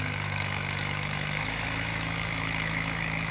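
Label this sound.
tractor engine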